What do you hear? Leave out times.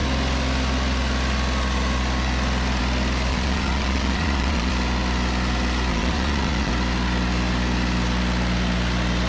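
John Deere 5045 tractor's diesel engine running steadily under load, working a disc harrow in four-wheel drive.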